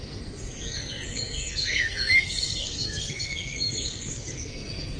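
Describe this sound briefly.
A dense chorus of many songbirds singing and chirping over one another, with short rising and falling notes and no let-up.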